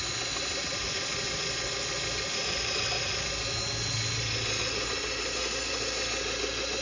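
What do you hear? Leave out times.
Cordless brushless drill drilling out the rivets of a seat belt mounting bracket.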